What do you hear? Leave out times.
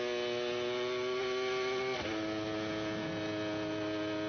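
Works Kawasaki KR750 three-cylinder two-stroke racing engine under way, heard from on board.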